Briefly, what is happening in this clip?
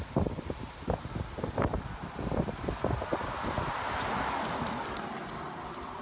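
A car passing on the street.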